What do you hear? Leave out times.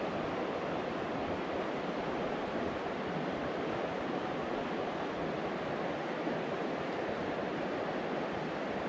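Steady rush of a flowing stream with a light breeze.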